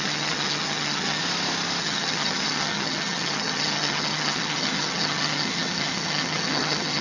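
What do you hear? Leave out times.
Engine of a small road vehicle running steadily while it drives along, with constant wind and road hiss on the microphone.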